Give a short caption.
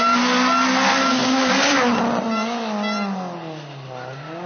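Skoda Favorit rally car engine revving hard, its pitch rising through each gear and dropping again on lifts and shifts, over and over.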